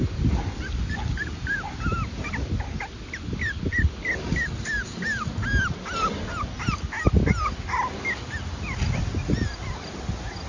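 Four-week-old Cavalier King Charles Spaniel puppies whimpering and yipping: a long string of short, high, falling whines, two or three a second, with a few low thumps.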